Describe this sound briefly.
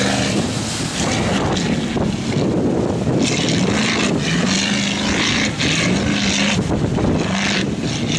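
Offshore racing powerboats' engines droning, the engine note wavering up and down, under heavy gusts of wind buffeting the microphone.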